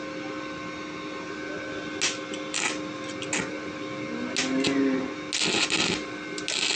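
Stick-welding electrode on a CLIF Arc200 inverter arc welder being tapped and scratched against a steel plate to strike the arc: several sharp clicks from about two seconds in, a brief sputter, then the arc catches and crackles steadily near the end. A faint steady hum runs underneath.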